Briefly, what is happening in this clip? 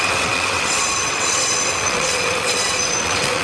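A pair of DD51 diesel-hydraulic locomotives working with a train of tank wagons: a steady engine and running rumble with wheels clattering on the track.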